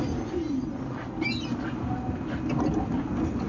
Soundscapes > Urban
final tram 29
finland, hervanta, tram